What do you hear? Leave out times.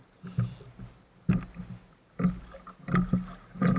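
Small sailing dinghy's hull slapping into waves.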